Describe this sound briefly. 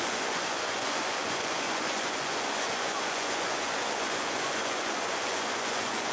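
Steady rushing noise of flowing water.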